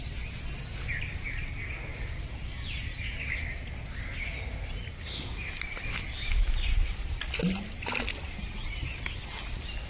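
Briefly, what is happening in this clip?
Rural outdoor ambience: birds chirping now and then over a steady low rumble of wind on the microphone, with a few sharp clicks and rustles.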